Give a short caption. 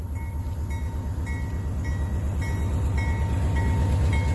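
Diesel freight train approaching and passing, led by a BC Rail GE C44-9W locomotive and a CN unit.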